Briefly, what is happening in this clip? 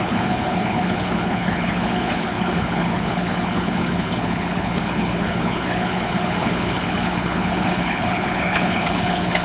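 JCB backhoe loader's diesel engine running steadily as it works its front loader bucket, with a higher whine that comes and goes and a few sharp knocks.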